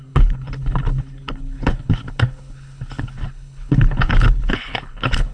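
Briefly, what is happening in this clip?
Irregular knocks and thumps from footsteps on a hardwood floor and a jostled handheld camera, over a steady low hum.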